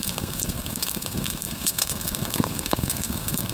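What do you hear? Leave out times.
Open wood campfire crackling.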